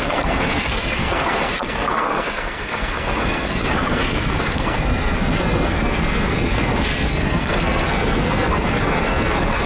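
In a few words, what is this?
wind noise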